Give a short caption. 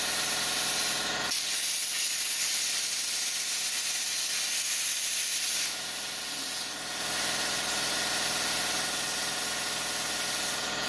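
Plasma cutter cutting through a steel handsaw blade, its torch giving a steady, loud hiss. The hiss drops a few times as the cutting pauses and comes back with a sharp click.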